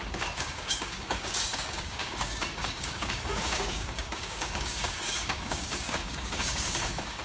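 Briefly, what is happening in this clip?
Open-top hopper cars of a CSX rock train rolling past close by: a steady rumble of steel wheels on the rails, with a constant patter of short clicks and rattles from the cars.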